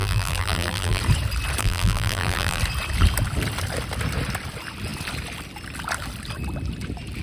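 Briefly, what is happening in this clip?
A dense crowd of feeding carp thrashing at the water surface, making a continuous churning of many small splashes, with a low rumble underneath.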